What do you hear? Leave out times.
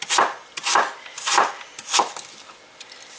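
Chef's knife chopping peeled apple into cubes on a wooden cutting board.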